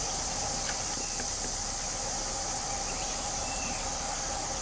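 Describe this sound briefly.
Forest insects droning steadily in a high continuous hiss.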